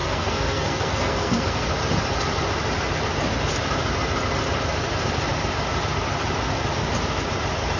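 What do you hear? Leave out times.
Steady rumble and hum of a standing Amtrak passenger train, its diesel locomotive idling.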